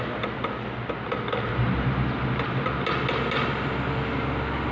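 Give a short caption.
A long-handled paint roller tapping against the rim of a paint can in a run of light taps.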